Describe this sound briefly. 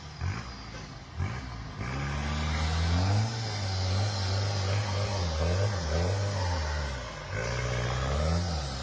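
Off-road 4x4's engine revving up and down again and again, its pitch rising and falling in surges.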